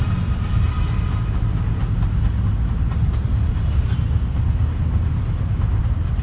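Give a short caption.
A steady low rumble.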